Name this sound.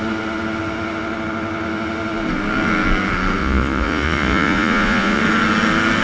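motocross bike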